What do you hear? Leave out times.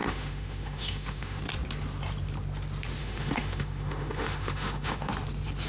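Cardboard packaging being handled: a box and its inner tray slid apart and cardboard inserts lifted out, with scattered scrapes, taps and rustles.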